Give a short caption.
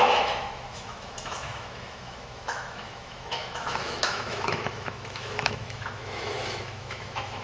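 A dog eating from a bowl: scattered light clicks and ticks of teeth and food against the bowl, with a few short rustling bursts.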